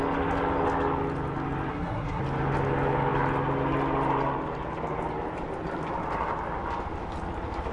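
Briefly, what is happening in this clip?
Robinson R44 Clipper II helicopter in flight, its Lycoming IO-540 six-cylinder engine and rotors making a steady drone.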